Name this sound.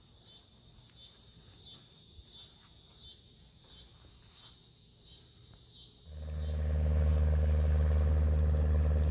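insects, vehicle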